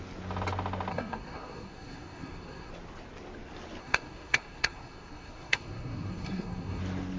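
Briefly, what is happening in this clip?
Big-game fishing reel's ratchet clicking as line slowly pays out.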